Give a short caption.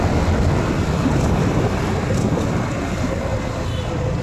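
Wind rushing over the microphone and the running noise of a vehicle moving along a road, with engine and tyre sound underneath.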